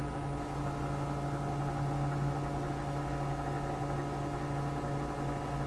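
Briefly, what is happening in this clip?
Steady low electrical hum with fainter, higher steady tones over it, unchanging throughout.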